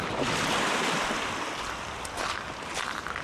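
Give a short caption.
Waves washing onto the Lake Ontario shore.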